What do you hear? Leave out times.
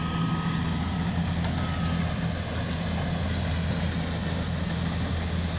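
Kubota combine harvester's diesel engine running at a steady pitch as the machine harvests rice, a continuous low drone with the rattle of the machinery over it.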